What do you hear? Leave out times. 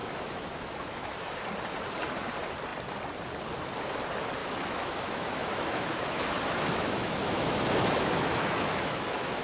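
Ocean surf.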